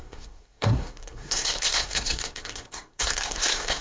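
Foil trading-card pack wrapper crinkling and tearing as it is ripped open by hand. The crackles start sharply about a second in and pause briefly near the end before starting again.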